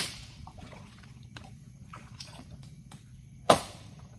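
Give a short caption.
Sharp knocks of dead mangrove wood being struck and chopped open to get at shipworms.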